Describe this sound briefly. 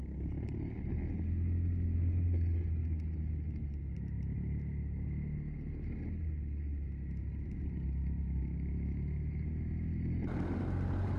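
Go-kart engine heard from on board, running hard with its pitch repeatedly rising and falling as the kart accelerates and slows through the corners.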